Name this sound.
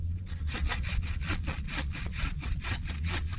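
hand saw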